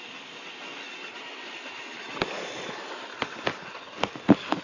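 Small electric motor of a battery-powered toy Thomas engine whirring steadily as it runs along the track, with a series of sharp clicks and knocks in the second half.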